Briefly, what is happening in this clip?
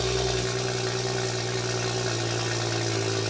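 BMW F30 335i's turbocharged N55 inline-six idling after a cold start, heard at the tailpipes with the exhaust valves open.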